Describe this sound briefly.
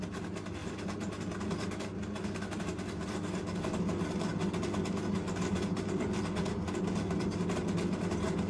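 Electric potter's wheel motor spinning a bowl.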